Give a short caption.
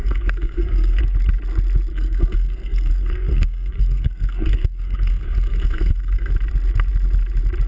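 Mountain bike rolling over loose gravel, picked up through a handlebar-mounted GoPro: a heavy low rumble of mount vibration with dense, irregular crunching and rattling from the tyres and bike on the stones.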